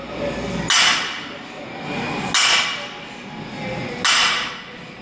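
Loaded barbell set down on the floor at the bottom of each deadlift rep: three sharp clanks about a second and a half apart, each with a brief metallic ring of the plates on the bar.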